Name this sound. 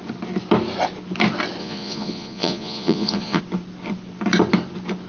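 can opener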